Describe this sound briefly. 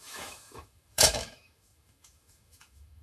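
A sheet of double-sided adhesive tape being handled and folded, giving a string of short crinkles and crackles.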